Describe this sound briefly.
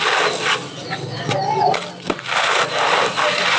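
Gloved hands crumbling and raking dry, gritty cement-sand mix in a plastic basin.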